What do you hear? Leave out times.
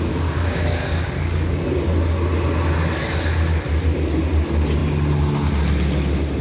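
Passenger train passing close by, a steady low rumble from its running gear and engines, with a few sharp clacks of wheels over the rail joints.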